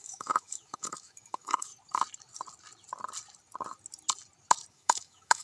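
A hand-held stone repeatedly knocking and crushing on a flat rock surface, grinding scattered grain-like scraps. The short, sharp knocks come in an uneven rhythm of about two to three a second.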